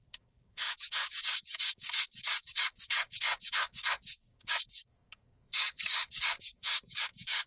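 Rubber hand blower squeezed over and over, each squeeze a short hissing puff of air, about four or five a second, blowing dust off a DSLR's image sensor. The puffs start about a second in, stop for about a second just past the middle, then start again.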